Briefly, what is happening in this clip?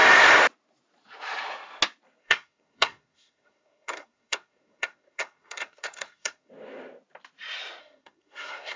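Small magnetic balls clicking and rubbing against one another as strips of them are laid and pressed against a grid of the balls on a table. Irregular short scratchy rattles.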